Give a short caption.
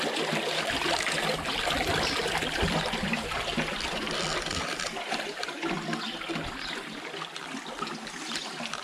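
Water running along a narrow stone gutter channel beside a road, a steady flowing splash.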